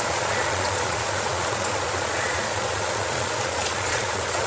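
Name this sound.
background noise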